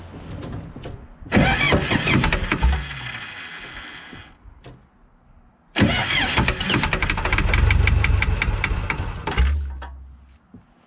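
Starter cranking a 1968 Case 580CK tractor's 188 diesel engine in two bursts of about three and four seconds with a short pause between. Each burst stops sharply and the engine does not keep running. This is a start attempt on an engine with a suspected fuel starvation problem.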